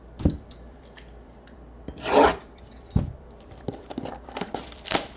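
Hands handling shrink-wrapped cardboard trading-card boxes: a few light knocks as boxes are moved and set down, a scraping rub of box on box about two seconds in, and small ticks and crinkles of the plastic wrap near the end.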